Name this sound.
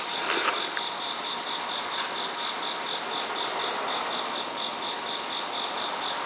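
air rifle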